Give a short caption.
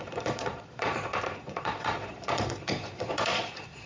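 Screwdriver turning a small screw out of the exercise bike's plastic cover.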